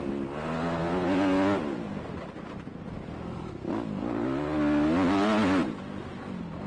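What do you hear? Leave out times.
Dirt bike engine heard up close from a helmet camera during a motocross lap, revving up and dropping in pitch over and over as the rider works the throttle and gears, with short lulls where the throttle is rolled off.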